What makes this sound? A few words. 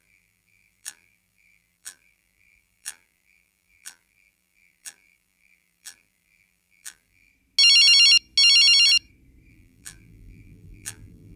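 telephone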